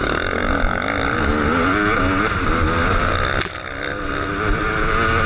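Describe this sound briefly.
KTM 250 SX two-stroke motocross bike engine being ridden hard, its pitch climbing and falling over and over with throttle and gear changes. The revs drop sharply a few times when the throttle is shut.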